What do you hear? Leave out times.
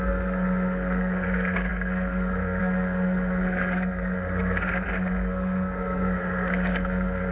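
The engine of a 6.95 m aluminium catamaran fishing boat running on a sea trial, one constant engine note over a low rumble with no change in speed.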